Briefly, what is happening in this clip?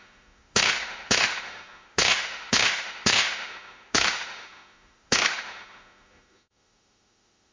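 Gunfire at pumpkin targets.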